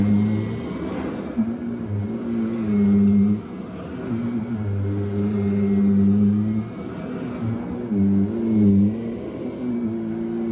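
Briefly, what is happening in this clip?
Upright vacuum cleaner running on carpet and pushed back and forth: a steady motor hum with a faint high whine, its pitch dipping briefly and its loudness rising and falling with each pass.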